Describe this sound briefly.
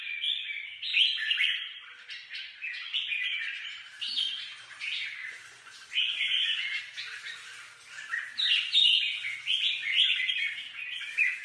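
Caged red-whiskered bulbuls singing: a busy, near-continuous run of quick chirping, warbling phrases with only brief gaps.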